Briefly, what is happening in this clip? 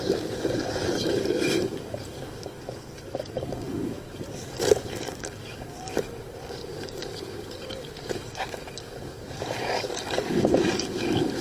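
Muffled water noise heard through a camera held underwater, swelling and fading, with a few soft knocks.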